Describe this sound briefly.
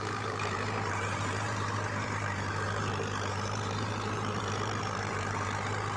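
Preet 6049 tractor's diesel engine running steadily under way, heard from the driver's seat just behind the upright exhaust stack.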